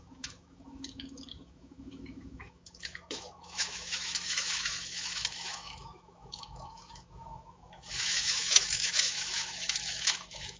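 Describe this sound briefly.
Eating sounds: a burrito being chewed and handled, with its foil and paper wrapper rustling. The sounds come in several separate bursts.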